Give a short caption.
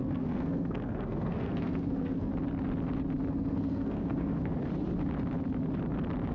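Powerboat engines running hard at speed, a steady drone that sags briefly a few times, mixed with wind buffeting the microphone and rushing spray.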